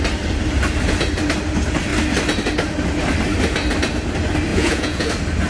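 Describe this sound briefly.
Freight train cars rolling past, steel wheels clicking over the rail joints over a steady rumble.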